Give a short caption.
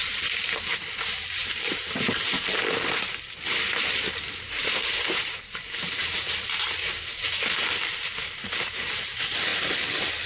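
Plastic packaging crinkling and crackling as it is handled, in a dense run of irregular snaps and rustles.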